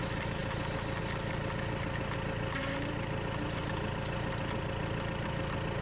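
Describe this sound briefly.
John Deere tractor engine running steadily with the PTO engaged, spinning a roller pump that builds water pressure in the sprayer manifold. A steady tone sits over the engine hum.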